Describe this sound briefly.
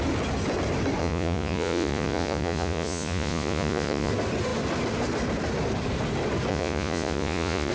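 Freight cars rolling past, their steel wheels clicking over the rail joints in a steady rumble, with two brief high-pitched sounds along the way.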